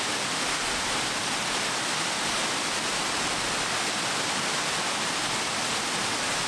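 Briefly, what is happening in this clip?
Steady rush of a waterfall pouring down onto rocks.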